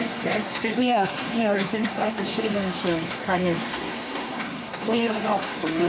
This is Sandra Johnson and I talking about the differences between domestic knitting machines, hand knitting and industrial knitting machines. In the background, the shima machine churns on. This is where Sandra works as a linker; she also has a croft in Yell and her own flock of Shetland sheep. I loved meeting Sandra, who has a hand in every part of the wool industry here on Shetland, from growing the wool at the start, to seaming up knitted garments at the end.In this recording she also discusses her work as a freelance machine knitwear linker, and the work she did in this capacity. Recorded with Audio Technica BP4029 and FOSTEX FR-2LE.
Shetland, Shetland Islands, UK, August 2013